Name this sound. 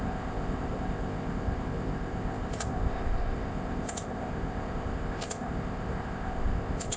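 computer mouse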